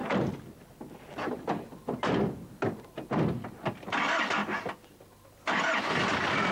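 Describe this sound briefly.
A run of knocks and thuds as people pile into a van.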